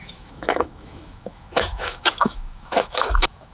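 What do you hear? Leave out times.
Knife chopping a bell pepper on a plastic cutting board: a string of sharp, irregular knocks and crunches as the blade cuts through and strikes the board.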